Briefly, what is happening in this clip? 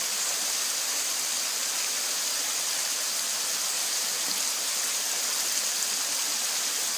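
Small river rapid: water rushing steadily over rocks, an even, unbroken hiss.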